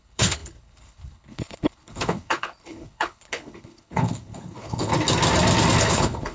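Electric sewing machine stitching a half-inch seam: a few clicks and knocks, then a short run of stitching about four seconds in and a longer fast run of about a second and a half that stops near the end.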